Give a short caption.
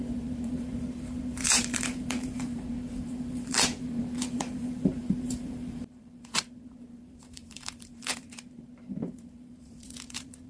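Mandarin-type citrus being peeled by hand: the rind tears away in many short crackling rips.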